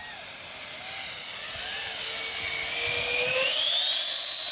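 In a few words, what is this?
electric ducted fan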